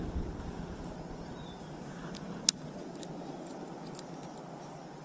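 Wind rumbling on a GoPro camera's microphone, steady and fairly quiet, with one sharp click about two and a half seconds in and a few faint ticks after it.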